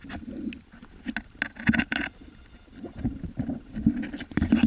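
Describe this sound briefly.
Seawater sloshing and splashing around a camera as it is dipped in and out of the water beside a kayak.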